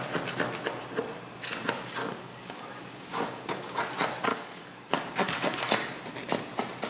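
Knife blade scraping around the inside wall of a metal tube cake pan, in irregular bursts of short scraping strokes, loosening a baked cornmeal cake from the sides before it is turned out.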